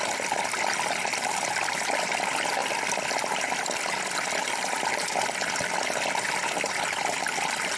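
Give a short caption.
Small forest creek babbling steadily over a rocky bed, an even rush of water with no breaks.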